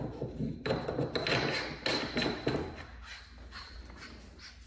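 Handling noise of a short barrel being screwed onto a less-lethal launcher by hand: metal parts scraping and clicking, with one sharp click about two seconds in. The noise dies down after about three seconds as the launcher is lifted.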